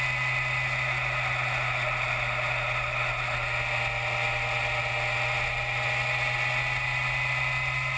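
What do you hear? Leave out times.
Yamaha FZ1 inline-four motorcycle engine pulling steadily at road speed, under a steady rush of wind noise.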